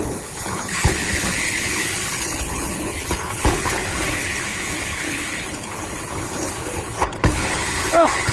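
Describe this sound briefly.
Trials bikes hopping and rolling on concrete: scattered sharp knocks from tyre landings over a steady hiss.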